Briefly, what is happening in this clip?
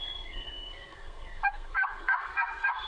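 Wild turkey gobbler gobbling repeatedly from its roost tree: several rapid, rattling gobbles in a row, with songbirds calling faintly in between.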